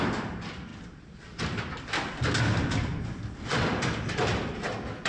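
Long sheet-metal ceiling panel banging and rattling as it is pushed and knocked into place overhead: a string of irregular thumps and clanks, the loudest about two and a half seconds in.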